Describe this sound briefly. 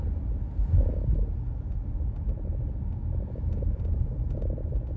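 Low, steady rumble of a car driving through city streets: engine and road noise, swelling now and then as traffic passes.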